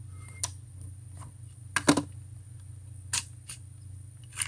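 Scattered clicks and clacks of a scoped AR-15 rifle and gear being handled on a wooden shooting bench, about half a dozen, the loudest a quick double clack about two seconds in, over a faint steady low hum.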